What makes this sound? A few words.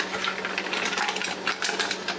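plastic bag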